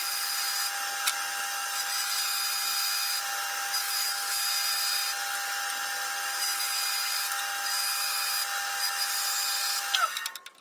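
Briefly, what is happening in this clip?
Band saw running steadily with a whine and light clicks as it cuts small wooden angle blocks.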